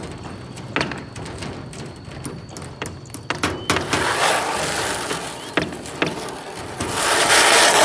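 A plywood formwork panel scraping and rasping across the other boards of the deck as it is dragged and lifted, loudest near the end, with scattered sharp knocks of boards on boards.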